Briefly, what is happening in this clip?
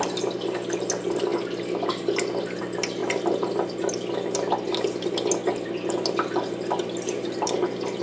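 Aquarium water trickling and splashing, a steady patter of drips and bubbles with a low, even hum beneath.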